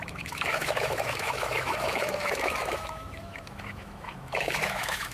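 Water sloshing and splashing in a plastic bucket as a hand scrubs a small tool under the surface. It comes in two bouts: a longer one through the first three seconds and a shorter one about four and a half seconds in.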